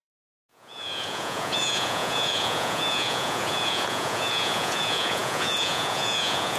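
Silence for about a second, then faint outdoor ambience with a bird calling over and over, short high chirps about twice a second.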